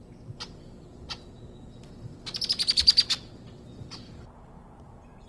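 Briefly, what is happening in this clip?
Canada geese honking a few times over a steady low rumble.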